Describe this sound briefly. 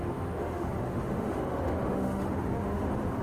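Outdoor background: a steady low rumble with a faint hum.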